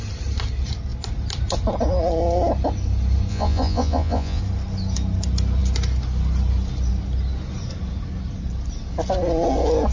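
Hen clucking in short, sharp bursts, with two longer wavering squawks, one about one and a half seconds in and one near the end: she is protesting at being held while her wing is clipped.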